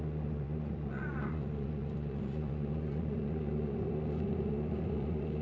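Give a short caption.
Tractor engine idling steadily, a low even hum.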